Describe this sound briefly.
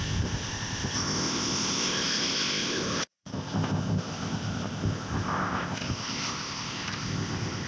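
Wind rushing over the microphone while moving along a road.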